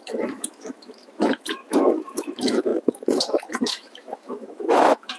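Wet squishing and dripping from hands gently rubbing a raw half duck with a cut half lime: scattered, irregular soft squelches.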